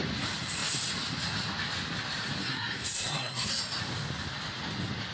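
BNSF intermodal freight train's trailer-on-flatcar cars rolling past with a steady rumble of wheels on rail. About three seconds in comes a brief, high wheel squeal.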